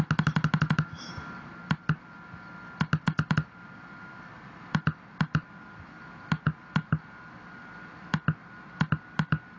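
Computer mouse button clicking: a fast run of about a dozen clicks in the first second, then single clicks and short groups of two to four, as on-screen buttons are pressed over and over. A faint steady high tone runs underneath.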